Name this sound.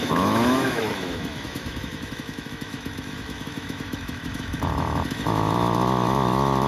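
leaf blower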